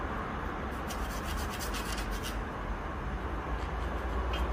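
Light rubbing and scratching strokes of a small stick spreading grease along a 3D printer's Z-axis lead screw: a quick run of strokes about a second in, then a few more near the end.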